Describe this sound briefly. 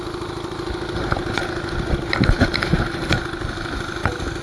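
Mini bike's 212 cc single-cylinder four-stroke engine running at a steady speed while riding.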